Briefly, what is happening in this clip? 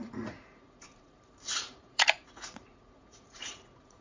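Close-miked mouth sounds of eating fried chicken off the bone: separate wet lip smacks and sucking clicks.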